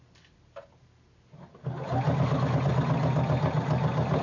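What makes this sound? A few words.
sewing machine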